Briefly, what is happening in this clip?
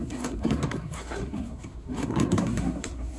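Irregular handling noise: small clicks, taps and rustles of flexible plastic tubing being worked into place on a spin dryer.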